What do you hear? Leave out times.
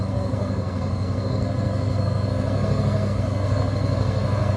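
Diesel engine of a loaded Mitsubishi Fuso Fighter truck pulling up a dirt hill, a steady low drone that grows louder as the truck comes closer.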